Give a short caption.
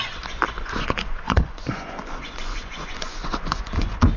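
Circular saw cutting a kerf along the bottom edge of a solid cedar door: a few short bursts on the trigger.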